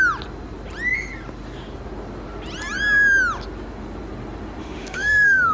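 A very young kitten mewing four times: high, thin calls that each rise and then fall in pitch. The second is short, and the third and fourth are longer.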